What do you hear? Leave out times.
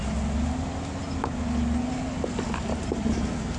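Jeep CJ engine running at low revs while crawling over boulders, its pitch rising and falling a little as the throttle is worked.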